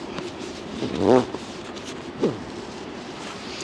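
Nylon webbing straps being cinched through buckles and fabric rustling as a down quilt is squashed in its compression sack. Two short vocal sounds of effort come through, one about a second in and a falling one about halfway.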